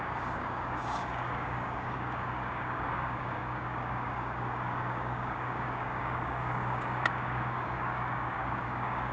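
Steady background hiss with a low hum underneath, and one sharp click about three-quarters of the way through.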